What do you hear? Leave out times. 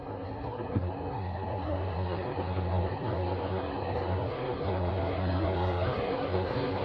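Nagoya subway 3050 series train arriving at an underground station: a rumble that grows as it comes out of the tunnel, with its inverter motor whine falling in pitch as it slows.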